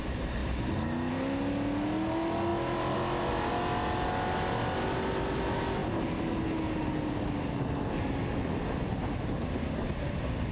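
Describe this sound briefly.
Trophy truck engine heard from on board, pulling hard and easing off.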